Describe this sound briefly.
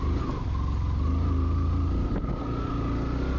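A motor vehicle's engine running steadily while on the move.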